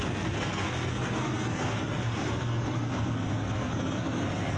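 A field of dirt-track modified race cars running at racing speed around the oval, their V8 engines blending into one steady, dense engine noise.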